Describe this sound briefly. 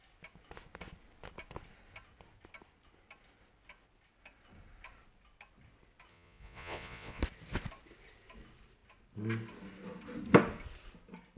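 Junghans pendulum wall clock ticking softly.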